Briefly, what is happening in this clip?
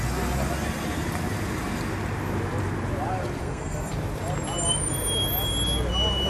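Steady road traffic noise with a low engine hum, and indistinct voices of people nearby.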